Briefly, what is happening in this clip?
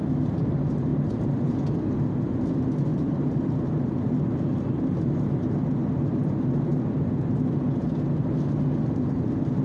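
Steady cabin drone of a jet airliner at cruise, engine and airflow noise with a low hum, heard from inside the cabin.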